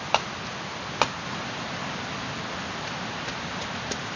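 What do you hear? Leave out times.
Steady rushing noise of tropical forest ambience.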